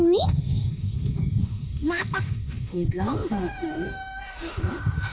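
Rooster crowing, ending on a long held note in the second half.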